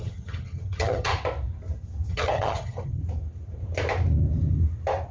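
Dogs play-fighting: a low growl right at the start, then four short, sharp bursts about a second apart.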